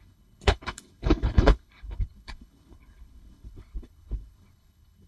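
Close handling sounds of a small die-cast metal toy truck and a marker: a quick cluster of sharp clicks and knocks about half a second in, then faint ticking and scratching as the marker tip works on the truck.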